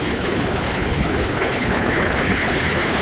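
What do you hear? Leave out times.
Storm surf breaking on a sandy shore, a steady rush of waves, with strong wind buffeting the microphone as a low rumble.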